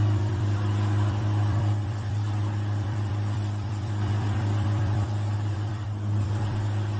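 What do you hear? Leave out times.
Stump grinder's engine running steadily under load as its cutter wheel grinds into a tree stump: a constant low engine hum beneath a wide hiss of grinding wood.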